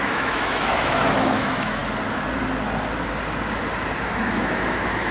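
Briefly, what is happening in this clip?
Jet noise from the Boeing 747-400's four Pratt & Whitney PW4000 engines as it lands: a loud, steady rush with a thin whine and slowly shifting low tones.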